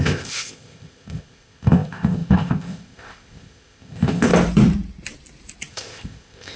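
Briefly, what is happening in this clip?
Cardboard shipping carton being handled and moved: rustling and scraping with knocks in a few separate bursts.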